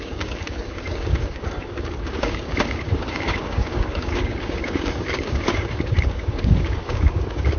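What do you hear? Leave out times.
A bicycle being ridden: low rumble from the tyres and wind, with quick irregular ticking and rattling from the bike.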